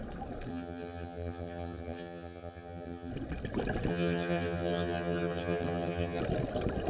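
Underwater sound of a scuba diver's exhaled bubbles, a low bubbling rush that grows louder about four seconds in, with faint scattered crackling clicks.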